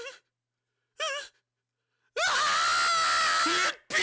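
A man's voice: two short, trembling whimpers, then a long, loud scream of terror that begins a little past halfway.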